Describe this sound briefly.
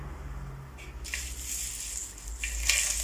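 Plastic beads, foam balls and cut straw pieces crackling and rattling as a wooden stick stirs them through clear slime in a glass bowl.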